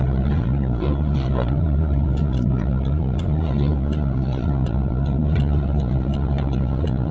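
Steady low hum of a car's engine and cabin noise, heard from inside the car as it moves slowly.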